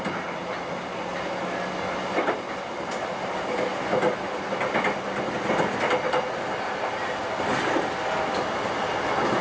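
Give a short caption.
Electric train running at speed, heard from inside the passenger car: a steady rolling rumble and hiss of wheels on rail, broken by scattered clicks and knocks from the wheels.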